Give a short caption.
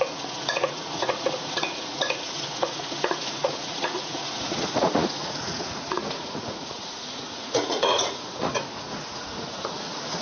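Butter, onions and garlic sizzling in a frying pan as sliced soaked shiitake mushrooms are tipped in and stirred with a wooden spatula.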